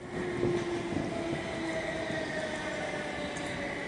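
Class 458 electric multiple unit pulling out, its traction equipment giving a steady electric whine of several tones over a rumble, one tone sinking slightly in pitch.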